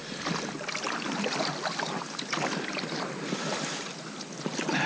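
Rowing a boat with oars on a lake: the oar blade dips and pulls through the water with irregular small splashes and drips.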